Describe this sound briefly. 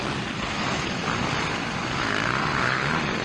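Motocross dirt bike engines racing on track, revving hard, their pitch rising and falling again and again as riders accelerate through the turns.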